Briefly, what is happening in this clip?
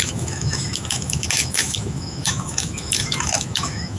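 A crab's shell cracking and clicking in someone's fingers as the top shell is pried off the body: an irregular scatter of small sharp cracks and crunches.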